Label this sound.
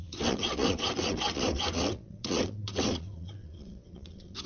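hand file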